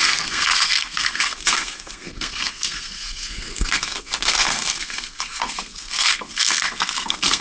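Dry corn husks crinkling and tearing as ears of corn are husked by hand, in irregular crackling rustles.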